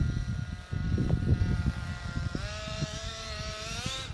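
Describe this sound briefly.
CEN Fun Factor ST radio-controlled truck driving on 1:8-scale tyres.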